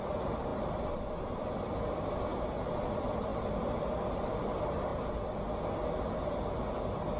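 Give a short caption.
Steady, loud rush of airflow and jet engine noise inside an airliner's cockpit on final approach.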